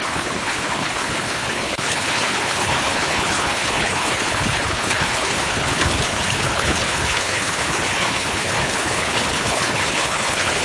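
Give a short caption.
Steady rain falling.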